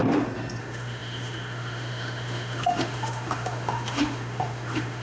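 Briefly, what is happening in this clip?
Coconut water dripping through a fine metal mesh strainer into a glass pitcher, while a spoon presses and scrapes the wet grated coconut pulp in the strainer: a run of small, irregular clicks and taps.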